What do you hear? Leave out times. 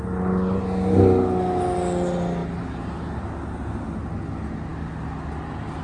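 Audi R8 engine idling as the car edges toward the road.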